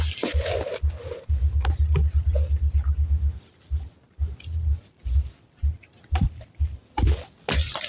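Footsteps in rubber boots on loose soil and grass, with faint rustling and a few sharp knocks in the last three seconds.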